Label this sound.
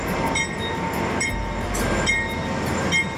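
locomotive bell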